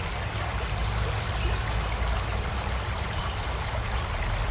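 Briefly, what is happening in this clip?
Steady outdoor background noise with a deep rumble, and a couple of faint high chirps.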